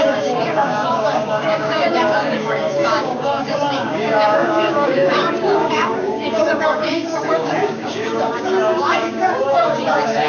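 Many voices praying aloud at once in a large hall, overlapping into a steady, unintelligible murmur of speech.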